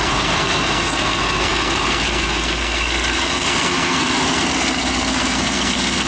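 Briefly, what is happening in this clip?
Heavy diesel locomotive passing close by, its engine running with a steady low rumble under wheel and rail noise.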